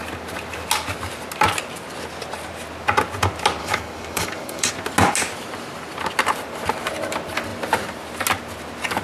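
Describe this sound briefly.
Irregular clicks, taps and small snaps of plastic and metal as a laptop's display hinge cover, with its metal hinges, is worked off the bottom edge of the screen panel and handled. A few of the knocks are sharper and louder than the rest.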